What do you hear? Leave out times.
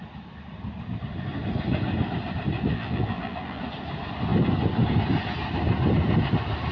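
An EMD GT26 HCW-2A diesel-electric locomotive hauling a train past.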